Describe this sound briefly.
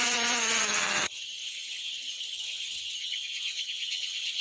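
Flying insects buzzing close by, low buzzy drones that keep sliding down in pitch as they pass.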